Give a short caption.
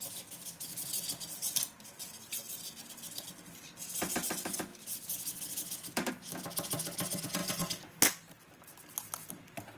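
Razor blade scraping cured urethane off a car's rear window glass wetted with Windex, in repeated short scraping strokes with brief pauses.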